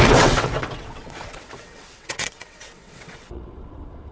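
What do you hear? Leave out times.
Car crash heard on a dashcam.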